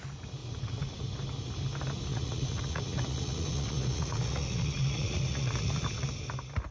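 Handheld gas blowtorch hissing steadily as its flame plays into the firebox of a tent wood stove to light birch briquettes, with a few faint clicks. The hiss cuts off suddenly near the end.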